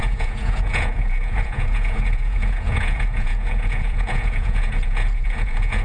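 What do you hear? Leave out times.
Road noise of a 1986 Toyota pickup driving a rocky dirt track, heard from a camera mounted low on its side: tyres on gravel over a steady low rumble, with a few knocks from bumps.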